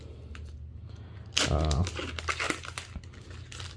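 Foil booster-pack wrapper of the Digimon Card Game being torn open and crinkled, in short bursts; the loudest comes a little under one and a half seconds in.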